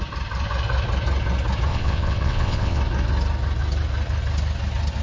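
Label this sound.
aircraft engine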